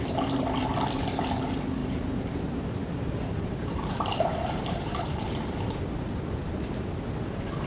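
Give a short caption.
Almond milk splashing and dripping into a glass bowl as it is squeezed out of a straining cloth, swelling in about four spells as the cloth is pressed.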